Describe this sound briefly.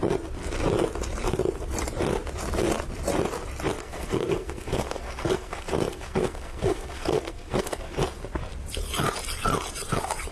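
Hard clear ice being bitten and chewed close to the microphone.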